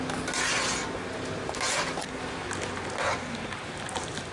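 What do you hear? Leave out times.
Kitchen handling of a plastic colander full of drained larvae: a handful of short, scattered clatters and squishes.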